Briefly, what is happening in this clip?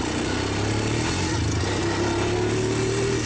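Engine of a small off-road vehicle running steadily at low speed while it drives over rough grass.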